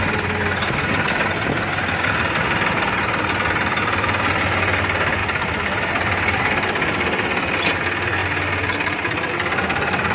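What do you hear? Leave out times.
Massey Ferguson 241 DI tractor's three-cylinder diesel engine running steadily as the tractor drives, heard loud and close from the driver's seat.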